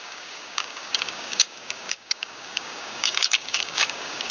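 Bolt-action rifle being handled: a string of sharp metallic clicks as the bolt is worked to chamber the next round, the loudest a little over one and a half seconds in.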